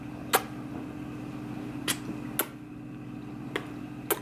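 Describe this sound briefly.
About eight light, sharp clicks and taps at irregular intervals over a steady low hum.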